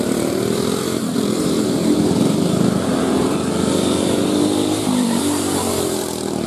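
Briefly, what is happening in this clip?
5 hp Briggs & Stratton Raptor single-cylinder kart engine revving up and easing off again and again as the kart laps a small dirt oval.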